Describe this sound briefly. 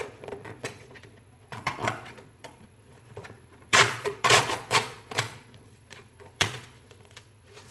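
Hard 3D-printed ABS plastic case parts being handled and fitted together: scattered scraping and rubbing with sharp clicks and knocks.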